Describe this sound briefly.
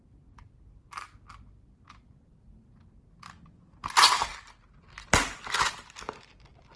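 Hard plastic shell-shaped storage cases handled and pried open by hand: bursts of rustling and scraping plastic.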